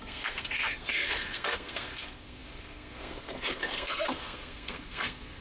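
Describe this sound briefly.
Scattered light clicks and knocks of objects being handled on a workbench, over a faint steady hum.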